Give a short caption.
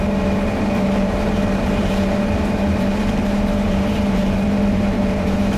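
Scania K320UB bus heard from inside the cabin while it drives: a steady drone from its five-cylinder diesel and ZF Ecolife automatic driveline, over road rumble.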